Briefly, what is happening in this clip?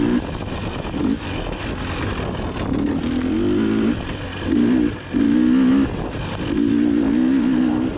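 GasGas EX250 two-stroke dirt bike engine under way, revving up and dropping back in short bursts as the throttle is worked.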